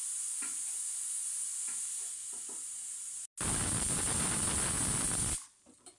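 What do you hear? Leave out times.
Aluminium pressure cooker whistling, venting steam through its weighted valve.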